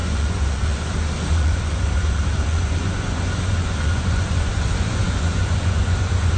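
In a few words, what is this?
ferry engine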